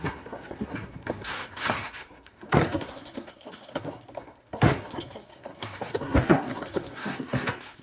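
A run of thuds and knocks from office desk work, with lighter clicks between; the loudest thuds come about two and a half, four and a half and six and a half seconds in.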